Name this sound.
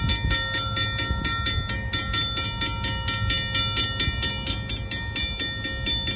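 crossing bell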